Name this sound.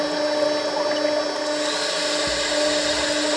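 scuba regulator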